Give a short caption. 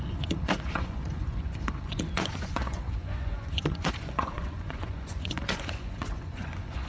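A partly filled plastic water bottle being flipped and landing on a hard court surface.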